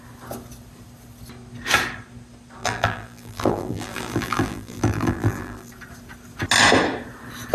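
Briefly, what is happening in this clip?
Scattered small clicks, taps and scrapes of a screwdriver and metal screws as the old ignition module is worked loose on a Stihl 056AV chainsaw.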